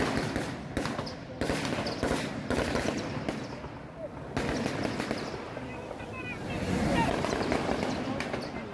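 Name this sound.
police siren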